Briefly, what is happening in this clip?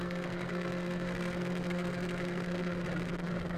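Tuned MBK 51 moped's Bidalot G2RR 50cc two-stroke single, breathing through a Giannelli Black Gun expansion pipe, running flat out at high revs through a full-throttle run from a standstill to about 100 km/h. The pitch stays nearly level and creeps slowly upward the whole way, as the variator holds the engine high in its rev range while the speed climbs.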